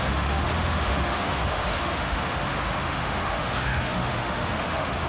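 Steady wash of small surf on a sandy beach, with an uneven low rumble of wind on the microphone.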